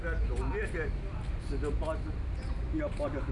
Taipei Botanical Garden - Hot and humid afternoon
Hot and humid afternoon, Foreign caregivers and people coming and going, Sony PCM D50 + Soundman OKM II
Zhongzheng District, Taipei City, Taiwan, 13 September 2013, ~17:00